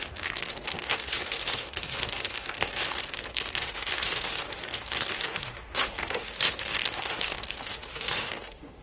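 A double-six set of dominoes being shuffled face down on a wooden table by hand: a dense, continuous clatter of tiles clicking against each other and sliding on the wood. It eases off near the end.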